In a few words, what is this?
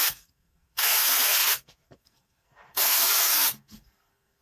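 airbrush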